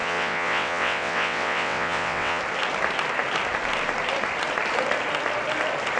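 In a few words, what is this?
applause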